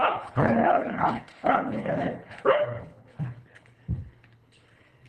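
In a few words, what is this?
dog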